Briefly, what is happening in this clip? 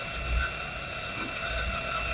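Dekton M21-CN210Plus brushless cordless miter saw with a carbide-tipped steel-cutting blade sawing through thick steel plate.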